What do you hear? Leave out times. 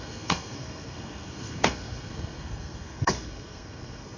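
Hand-held blade chopping into fallen tree branches.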